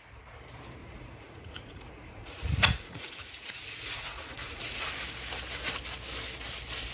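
Plastic bubble wrap around a paperback book being handled: a thump about two and a half seconds in as the package is picked up, then steady crinkling and rustling of the wrap with small crackles.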